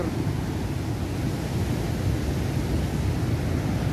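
Cold lahar from Semeru, a flood of muddy water carrying stones and wood, rushing past in a steady deep rushing noise.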